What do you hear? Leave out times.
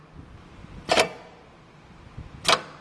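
Orii AFC03FBBP roll feeder cycling.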